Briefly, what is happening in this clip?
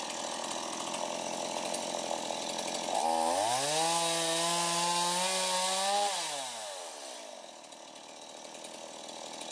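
Two-stroke chainsaw cutting into a palm trunk.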